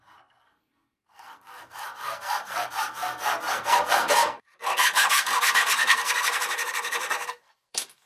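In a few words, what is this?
hacksaw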